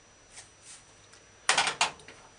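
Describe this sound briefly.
Serving spoon clinking and scraping against a ceramic dinner plate as rice is spooned onto it: a string of irregular clinks.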